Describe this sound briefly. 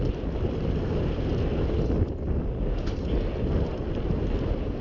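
Wind buffeting the microphone of a mountain bike's onboard camera during a fast descent on a dirt trail, with rattles and knocks from the bike running over rough gravel.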